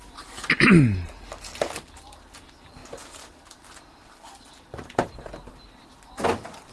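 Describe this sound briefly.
Trading card packaging being torn open and crinkled: scattered crackles and small handling clicks of plastic wrap and pack wrappers.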